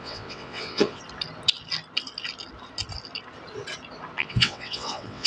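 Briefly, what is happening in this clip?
Close-up hand-eating sounds: fingers squishing and mixing rice and curry on a steel plate, with wet mouth smacks as the food is chewed, heard as a string of irregular small clicks and squishes.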